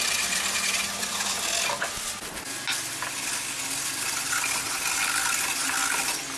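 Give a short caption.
Cloth rubbing a finish into the bare planks of an old wooden chest, a scrubbing swish that swells and fades with each stroke.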